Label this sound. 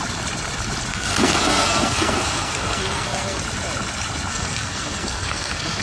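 water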